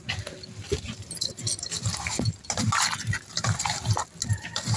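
Hands mixing raw fish pieces with turmeric in a steel bowl: faint, irregular wet squelching with small clicks and taps of the pieces against the metal.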